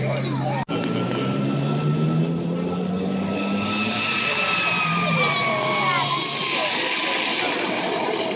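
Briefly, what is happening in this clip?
Alvis Saracen armoured personnel carrier's Rolls-Royce straight-eight petrol engine running as it drives, its low note falling slowly.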